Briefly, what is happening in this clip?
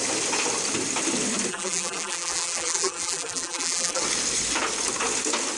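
High-pressure water jet from a hose wand spraying steadily against a concrete mixer truck's chute and drum, washing out leftover concrete.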